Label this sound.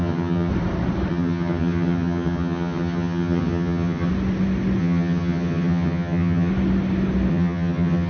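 CNC woodworking machine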